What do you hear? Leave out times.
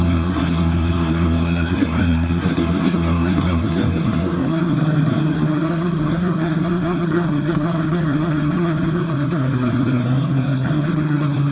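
Electric motors and propellers of a TBS Discovery quadcopter, heard from its onboard camera as a steady multi-tone buzz.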